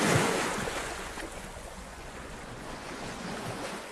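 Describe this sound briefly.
Ocean surf.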